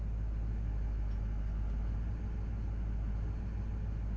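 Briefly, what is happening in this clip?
Vehicle engine idling steadily, heard from inside the cab as a low, even rumble with a faint held whine.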